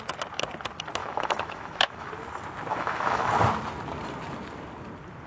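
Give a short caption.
Tyres of an electric Holden Ute conversion crunching and popping over loose gravel as it moves off, with no engine sound.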